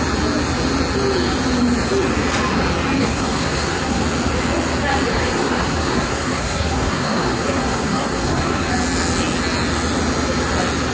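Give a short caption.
Electric pet grooming clippers with a 10 blade running steadily as they are drawn through a Scottish Terrier's head coat.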